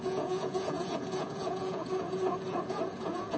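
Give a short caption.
Komatsu PC78US mini excavator running.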